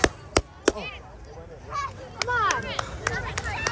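Three quick, sharp hand claps close to the microphone, followed by faint shouting from young players out on the field.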